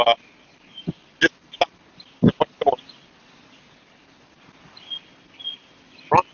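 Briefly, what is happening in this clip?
A man's voice breaking up into short clipped fragments with dead silence between them: the audio of a live video call dropping out over a weak connection.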